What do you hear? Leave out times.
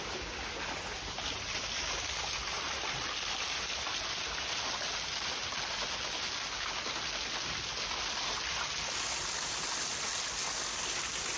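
Waterfall.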